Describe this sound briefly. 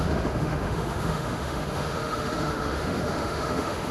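Wind buffeting the microphone and tyres rolling over a wet dirt road at speed, with a faint whine that glides up and down in pitch.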